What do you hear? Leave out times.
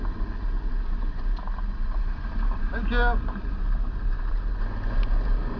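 A vehicle running steadily while riding along, its engine rumble mixed with road and wind noise on the microphone.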